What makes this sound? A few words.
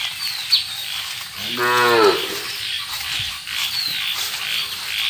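cow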